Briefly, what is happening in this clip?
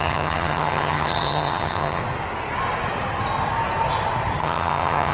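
Volleyball game sounds in a gym: the ball hitting and bouncing on the court, with short squeaks of sneakers on the floor and voices throughout.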